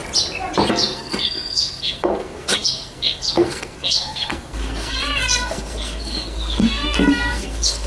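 Meat cleaver chopping pig's trotters on a thick wooden chopping block: a handful of sharp chops at uneven intervals. In the second half there are three short, high, wavering calls from an animal, and bird chirps are heard in the background.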